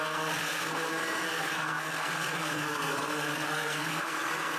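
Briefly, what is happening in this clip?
Power saw cutting timber.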